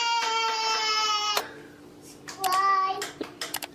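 A young child's long, high-pitched held "weeeh" squeal, sliding slightly down in pitch and cutting off suddenly about one and a half seconds in. A few sharp clicks and taps and a short child's vocal sound follow near the end.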